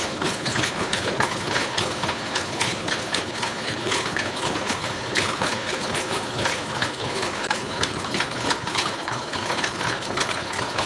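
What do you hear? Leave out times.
Homemade bevel-gear pedal drive being cranked, its gearbox clattering in a fast, steady rattle of rapid clicks as the propeller shaft spins.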